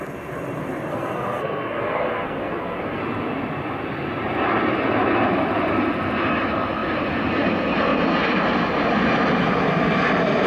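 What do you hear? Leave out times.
Boeing 737-800 airliner's CFM56-7B turbofan engines climbing out after takeoff and passing overhead.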